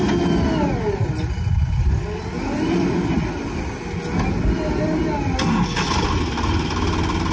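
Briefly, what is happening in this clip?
Heavy diesel engine revving up and falling back again and again over a steady low rumble, as on a tractor or backhoe loader working under load.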